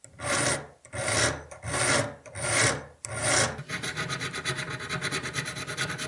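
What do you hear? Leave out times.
A steel hand file rasping across a small brass part held in a vise: about five slow, separate strokes.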